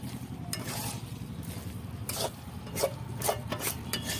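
Metal spatula stirring and scraping a thick vegetable mash around a metal kadai, with several sharp scrapes and knocks against the pan in the second half over a steady low hum.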